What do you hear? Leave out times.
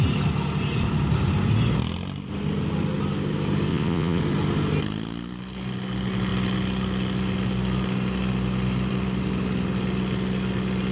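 Diesel tractor engines running hard under load as they haul a tractor stuck deep in mud on a tow chain.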